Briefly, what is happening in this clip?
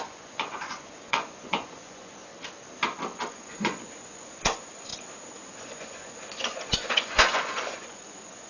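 Irregular clicks, taps and short bouts of metallic clatter from hand tools and parts being handled at an air conditioner's outdoor unit, over a faint steady high-pitched tone.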